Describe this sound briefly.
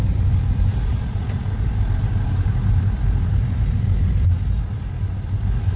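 Car driving slowly, heard from inside the cabin: a steady low rumble of engine and tyres.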